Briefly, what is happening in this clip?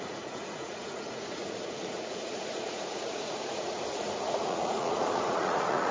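Ocean surf.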